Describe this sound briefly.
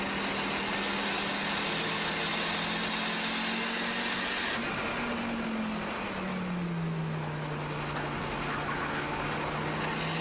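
1984 Audi 4000 race car's engine heard from inside the stripped, caged cabin, running steadily under power.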